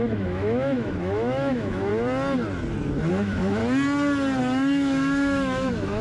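The 850 two-stroke twin of a Polaris Khaos snowmobile, breathing through a Sled Shed Cooker Thing silencer. The revs rise and fall again and again as the throttle is worked, then climb about three and a half seconds in and hold steady and high, on the pipe.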